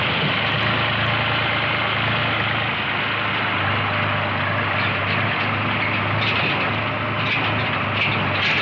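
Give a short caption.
Farm tractor's diesel engine running steadily, heard close up from the driver's seat beside the exhaust stack.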